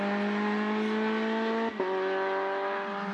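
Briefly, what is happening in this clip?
Škoda Fabia R2 rally car's four-cylinder engine at full throttle, its pitch climbing and dropping back again and again as it changes up through the gears.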